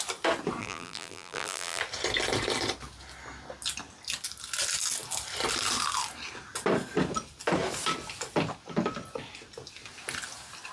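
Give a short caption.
Metal spoons and chopsticks clicking and clinking against ceramic soup bowls and plates, a couple of clinks ringing briefly, mixed with chewing and slurping of soup.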